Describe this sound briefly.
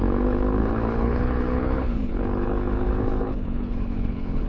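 Honda CRF250 single-cylinder trail bike engine running under load off-road, its pitch rising and falling with the throttle over and over. Scattered knocks and clatters run through it.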